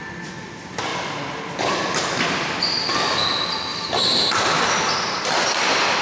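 Badminton play on an indoor court: racket strikes on the shuttlecock, footfalls and short high shoe squeaks on the court floor. The sounds start about a second in and come more often and louder toward the end, echoing in the large hall.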